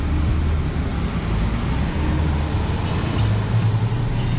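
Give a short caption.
In-cabin engine and tyre noise of an SUV driving over sand, a steady low rumble.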